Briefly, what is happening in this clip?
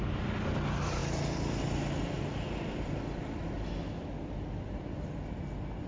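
Steady street ambience with traffic hum.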